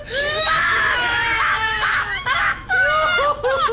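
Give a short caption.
High-pitched squealing, laughing voices.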